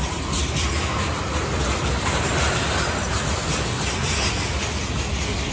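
Freight train's tank cars and covered hopper cars rolling past close by: a steady, loud rumble of steel wheels on rail, with occasional light clicks.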